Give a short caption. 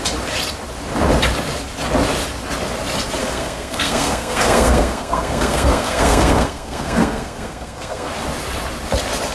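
Bedding rustling and swishing as a comforter and sheets are pulled, shaken and spread over a bed close to the phone.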